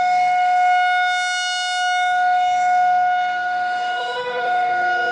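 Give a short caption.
Tornado warning siren with a rotating horn sounding a steady tone during a test, its pitch held level rather than wailing.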